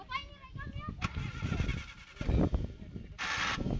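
Small off-road 4x4's engine running as the vehicle crawls up a rutted dirt track, with a sharp knock about a second in, a louder surge midway and a short burst of hiss near the end.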